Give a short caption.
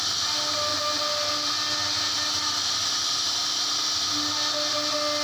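CNC router spindle running and its bit cutting into wood: a steady high-pitched hiss.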